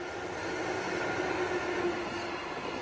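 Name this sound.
freight train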